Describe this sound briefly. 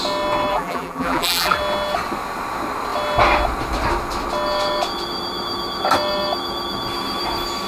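Škoda 30Tr trolleybus heard from the cab.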